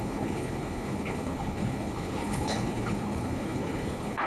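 Fingers working rice on a steel plate, with a few faint small clicks, then near the end a drinking glass is set down with one sharp clink on a glass tabletop.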